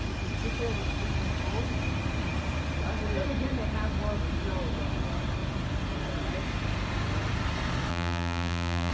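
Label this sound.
bus engine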